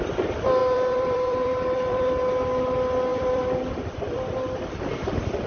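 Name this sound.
train horn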